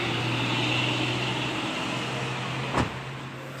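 A steady low mechanical hum with a hiss over it, and a single sharp click about three seconds in.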